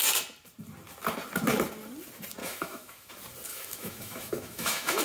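Cardboard shipping box being opened: sharp tearing and cardboard noises as the flaps are pulled apart, then crumpled kraft packing paper rustling as it is lifted out near the end. A few short rising-and-falling pitched cries sound over the handling.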